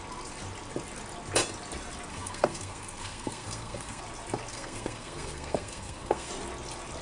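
Chinese cleaver chopping a peeled potato into bite-size chunks on a plastic cutting board: about ten unevenly spaced knocks, the loudest about one and a half seconds in, over a steady background hiss.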